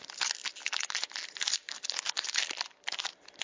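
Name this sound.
foil wrapper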